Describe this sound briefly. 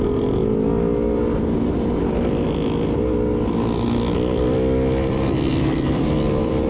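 Motorcycle engine running on the move.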